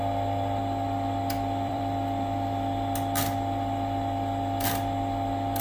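Steady hum of the Keithley 619 electrometer's loud cooling fan, with a few faint clicks as a knob on a bench power supply is turned.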